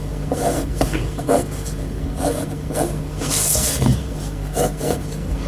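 Graphite pencil drawing lines on paper: faint scratching in several short, separate strokes, the longest about three and a half seconds in.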